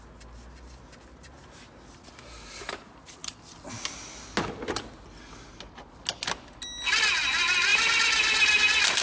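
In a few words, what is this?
power tool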